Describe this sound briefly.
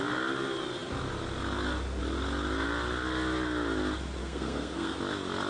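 Dirt bike engine revving up and down over and over under load as the bike is towed on a strap up a steep muddy climb.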